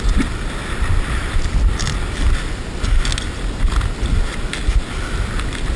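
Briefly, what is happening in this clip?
Slotted ice skimmer scooping slush and ice chips out of a freshly drilled ice-fishing hole: repeated irregular scraping and sloshing strokes in icy water.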